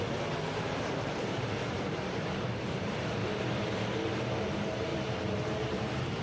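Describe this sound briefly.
Several demolition derby cars' engines running loudly at once, their pitches drifting up and down as the drivers rev.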